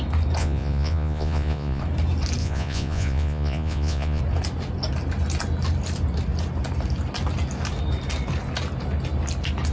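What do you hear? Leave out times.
Close-miked eating sounds: chewing, wet mouth smacks and soft clicks from two people eating naan dipped in masala chaap gravy by hand, over a steady low hum.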